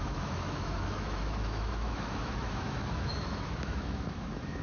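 Steady low background rumble, like road traffic, with a couple of faint clicks a little after three seconds in.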